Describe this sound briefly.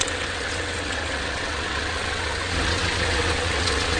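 Car engine running at low speed while a tyre rolls over plastic toy trucks and bags of slime, the plastic cracking and crunching in many sharp snaps.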